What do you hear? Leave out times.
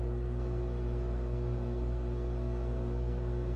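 Kendal 852D+ hot-air rework gun blowing steadily with an even hum, heating lead-free solder to desolder a 40-pin SSOP chip.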